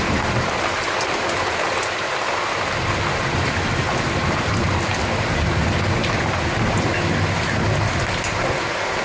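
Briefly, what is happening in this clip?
Steady heavy rain falling on the street and nearby surfaces, with close drops ticking sharply. Low rumbles of distant thunder swell and fade several times.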